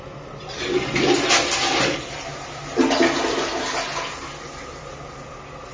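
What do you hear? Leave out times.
Toilet flushed with its dual-flush push button.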